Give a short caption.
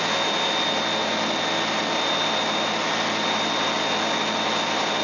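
Skyranger microlight's Rotax 912 flat-four engine and propeller at takeoff power, heard from inside the cockpit with wind noise.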